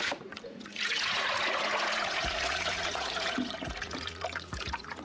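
Blended garden eggs being poured through a strainer. The liquid trickles and splashes steadily from about a second in, with a few light knocks.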